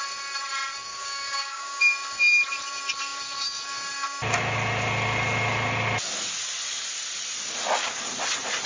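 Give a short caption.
Robust wood lathe running with a steady whine while a turning tool cuts the spinning wooden blank, giving a rushing hiss of shavings. The sound jumps abruptly several times, with two brief dropouts, where the footage is cut between takes.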